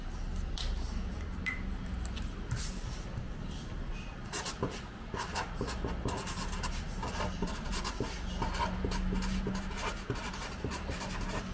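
Black felt-tip marker writing on a sheet of paper on a tabletop: a long run of faint, short scratching strokes.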